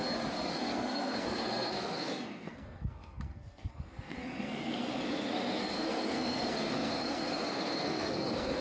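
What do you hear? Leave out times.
Ryobi ONE+ 18 V Whisper Series cordless leaf blower running at full speed, a high whine over rushing air.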